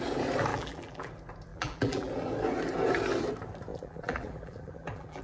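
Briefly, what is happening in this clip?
A long metal ladle stirring a steaming pot of lamb curry gravy: the liquid swishes and sloshes in several waves, with a few sharp clicks of the ladle against the pot.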